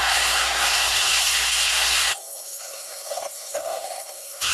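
Power tool cutting a piece of trim: a steady loud noise that cuts off sharply about two seconds in, giving way to a quieter stretch with faint tones, then starts again sharply near the end.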